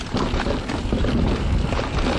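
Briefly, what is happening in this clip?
Mountain bike descending a dirt forest trail: wind buffets the microphone over a low tyre rumble, with frequent small knocks and rattles from the bike over rough ground.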